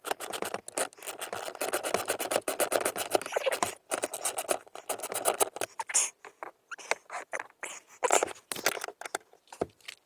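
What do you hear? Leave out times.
Socket ratchet clicking fast and continuously as it loosens a seat-mounting bolt, with a few short pauses. A few separate clicks and knocks come first.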